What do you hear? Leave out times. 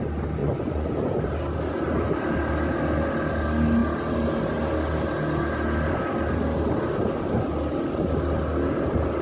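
A small fishing boat's engine running steadily while underway, with water rushing and splashing along the hull.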